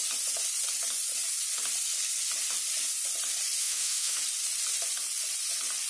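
Chopped onions and tomatoes with ginger-garlic paste sizzling in oil in a nonstick pan while a wooden spatula stirs them, scraping across the pan in quick repeated strokes over a steady frying hiss.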